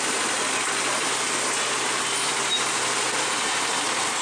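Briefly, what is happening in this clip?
CNG Autocar ACX front-loader garbage truck with a New Way Mammoth body, running its engine and lift hydraulics while emptying and lowering a steel dumpster.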